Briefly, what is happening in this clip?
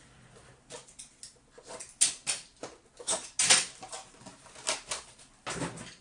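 Irregular clicks, taps and rustles of hands working a metal trading-card tin: the tin and its lid clacking as they are opened and set down, and cards being slid out and handled.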